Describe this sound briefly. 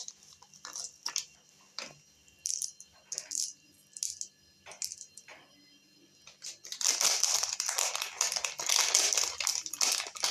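Crinkling and rustling of a Cadbury Shots foil-lined chocolate wrapper being opened and handled by hand.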